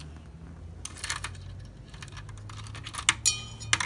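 Light clicking and scratching of plastic LEGO pieces as minifigures are moved and knocked together by hand, with a quick cluster of clicks near the end.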